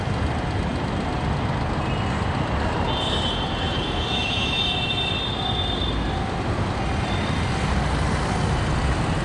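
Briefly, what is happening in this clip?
Steady roar of heavy road traffic, engines and tyres.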